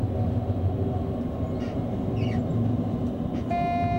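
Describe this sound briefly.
Hamburg S-Bahn electric multiple unit running on the rails, heard from the driver's cab: a steady rumble of wheels and running gear.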